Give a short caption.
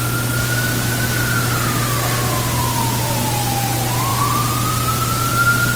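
A faint siren wailing.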